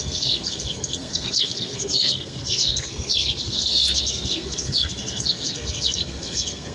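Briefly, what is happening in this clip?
A dense chorus of many small birds chirping continuously, short high chirps overlapping without a break.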